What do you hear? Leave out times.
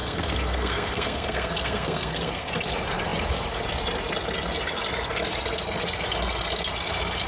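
Wooden wishing-well garden fountain running: a steady stream of water trickling from its tipped bucket spout into the basin below.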